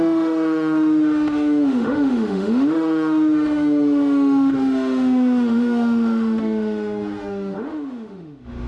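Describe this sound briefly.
2020 Yamaha R6's inline-four revving hard on a chassis dyno through a homemade, modified stock exhaust.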